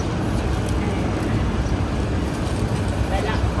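Steady low background rumble of outdoor street ambience, with faint voices near the end.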